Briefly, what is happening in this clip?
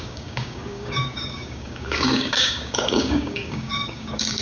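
Shell of a balut duck egg being cracked and picked off by hand over a ceramic bowl.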